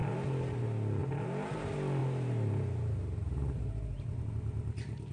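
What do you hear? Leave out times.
Subaru WRX STI turbocharged 2.5-litre flat-four exhausts being revved while stationary. First comes a 2008 STi with an Invidia downpipe and Magnaflow cat-back, blipped up and down several times.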